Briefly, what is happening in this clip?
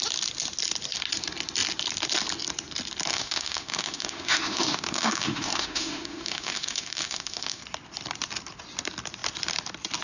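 Silver foil wrapper of a Topps baseball card pack being torn open and crinkled by hand.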